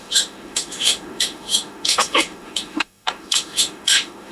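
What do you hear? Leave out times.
Metal spoons clinking and scraping against a steel saucepan and each other as thick tomato bread mash is scooped and shaped into quenelles: a string of light clicks and scrapes.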